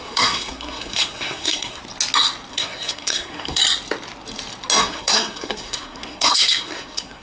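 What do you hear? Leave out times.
Metal spoons clinking and scraping against plates in many short, irregular clicks as two people scoop up and eat their food.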